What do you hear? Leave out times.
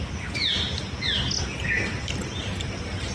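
Birds chirping.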